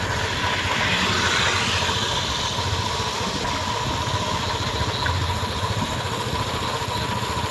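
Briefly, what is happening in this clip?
Steady rushing road and wind noise with a motor vehicle's engine running underneath, heard from a vehicle travelling along a road.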